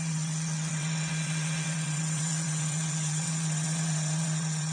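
Spindle motor of a 3018 desktop CNC router running steadily while milling copper isolation tracks into a copper-clad PCB blank: a steady low hum with a faint high whine above it.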